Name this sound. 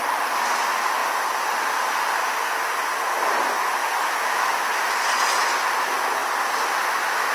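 workshop ambience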